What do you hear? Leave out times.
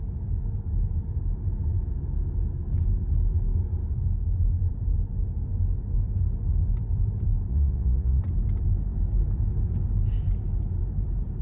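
Car driving along a street, heard from inside the cabin: a steady low rumble of road and engine noise.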